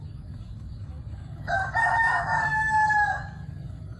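A rooster crowing once: a single call of nearly two seconds, starting a little before halfway and trailing off with a falling end.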